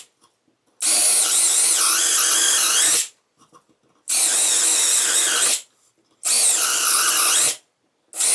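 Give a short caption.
Parkside Performance 12V brushless cordless drill drilling holes in wood one after another.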